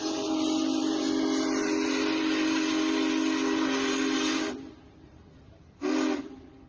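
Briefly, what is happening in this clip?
Steam whistle of Union Pacific Big Boy #4014, sounding several notes at once over a hiss of steam.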